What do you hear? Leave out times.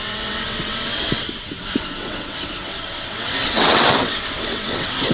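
Ford Escort RS2000 rally car's four-cylinder engine heard from inside the cabin, revs rising and falling through the gears.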